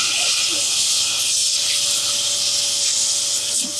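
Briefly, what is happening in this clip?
Handheld electric blower running over a mink coat's fur.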